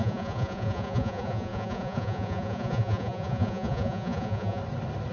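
A steady, unchanging low hum from a running fan or motor, with an even background noise and no sudden sounds.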